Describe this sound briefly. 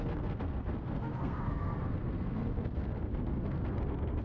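Roller coaster train speeding along an RMC Topper Track wooden coaster: a loud, steady rumble of the wheels on the track mixed with wind rushing over the microphone. Riders scream in short bursts several times.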